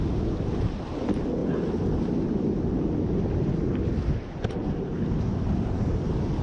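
Steady rush of river rapids mixed with wind buffeting the microphone, heaviest in the low end. Two light clicks come about one and a half and four and a half seconds in.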